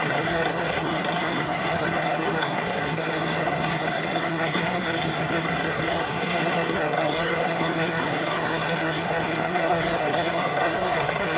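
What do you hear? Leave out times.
Truck-mounted borewell drilling rig running steadily, its engine and drilling machinery making a loud, continuous mechanical drone with several held tones.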